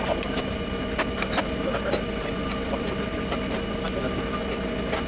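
Scattered sharp metallic clicks and taps of a hand tool and screws on machined aluminium Stirling engine parts being assembled, a few per second at irregular times, the loudest about one and a half seconds in, over a steady mechanical hum.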